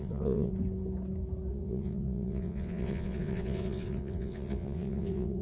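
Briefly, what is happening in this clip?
Light clicking and ticking from a fishing reel being cranked against a hooked fish, over a steady low hum.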